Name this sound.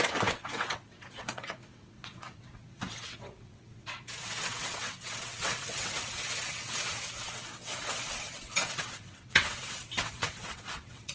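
plastic bag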